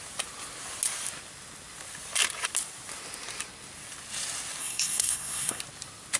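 Wet log burning as a Swedish fire torch: scattered sharp pops and crackles over a faint hiss. The wood is damp, with water seeping out of its sides as it burns and smokes.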